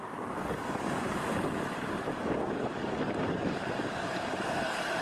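Flexity Outlook low-floor streetcar approaching and passing close, a steady rumble of wheels on rail and running gear that grows gradually louder as it draws near.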